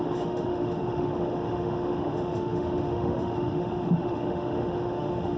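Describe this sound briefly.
A steady mechanical hum with a constant low tone, broken by a few scattered clicks and knocks.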